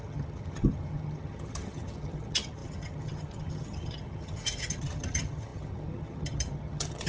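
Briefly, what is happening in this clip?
Scattered light clicks, taps and short scrapes of small parts and hand tools being handled, at irregular intervals with a few sharper knocks.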